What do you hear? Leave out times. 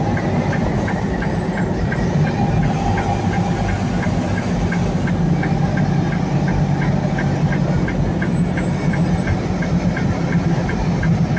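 Semi truck's diesel engine running steadily under way, heard inside the cab as a low drone.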